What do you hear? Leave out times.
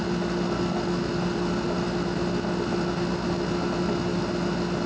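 Steady mechanical hum: a constant low droning tone with a higher steady tone over an even hiss.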